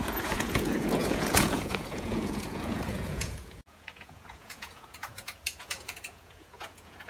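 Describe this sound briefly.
Mountain bike tyres rolling over the slats of a wooden ride bridge and down onto dirt: a rapid clatter of many small knocks.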